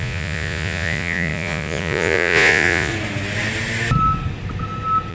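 Vehicle reversing alarm beeping from about three and a half seconds in: a steady high beep repeating about one and a half times a second. Before it, a louder rush of noise swells and fades around the middle.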